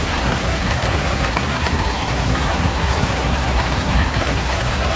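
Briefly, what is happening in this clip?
Steady rain falling outdoors, a continuous even hiss with a low rumble underneath.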